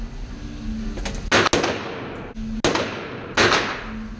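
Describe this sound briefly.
Daniel Defense M4A1 rifle firing single 5.56 mm shots: four loud cracks.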